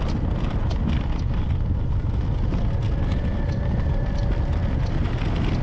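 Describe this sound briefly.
A vehicle on the move: a steady low rumble with a faint whine that drifts slightly in pitch.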